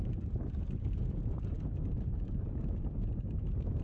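Mountain bike riding down a rough dirt singletrack: a steady rumble of wind buffeting the camera's microphone and tyres rolling over the dirt, with rapid clicks and rattles from the bike over the bumpy ground.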